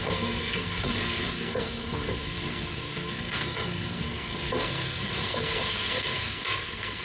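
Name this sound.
frying food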